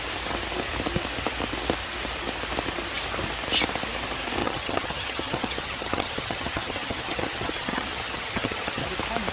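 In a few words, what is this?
rain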